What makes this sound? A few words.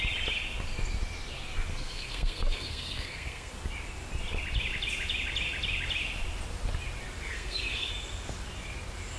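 bird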